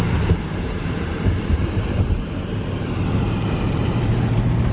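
A car driving on a wet road, heard from inside the cabin: a steady low road rumble and engine hum, the hum rising slightly in pitch in the second half.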